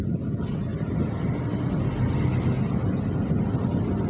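Steady low rumble of idling engines and street traffic, heard from inside a car stopped in traffic.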